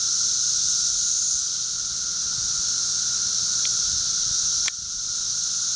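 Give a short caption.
Chorus of 13-year periodical cicadas: a steady, unbroken high-pitched buzz with a lower, steady whine beneath it.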